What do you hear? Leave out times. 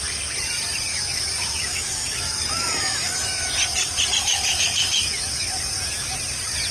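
Many birds calling in a faint chorus: scattered short chirps and whistles, with several rapid trills.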